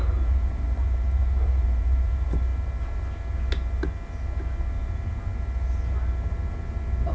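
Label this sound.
computer mouse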